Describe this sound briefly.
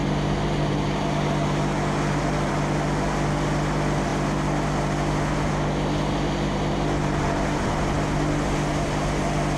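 Outboard motor on a small boat running steadily at cruising speed, an even drone that holds the same pitch throughout.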